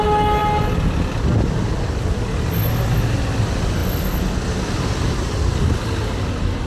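A vehicle horn toots once for about a second at the start, over the steady low rumble of street traffic.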